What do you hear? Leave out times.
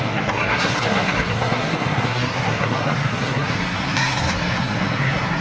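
Heavy diesel engines of a Caterpillar D10R bulldozer and a Caterpillar 631E wheel tractor-scraper running loud and steady under load while the dozer push-loads the scraper.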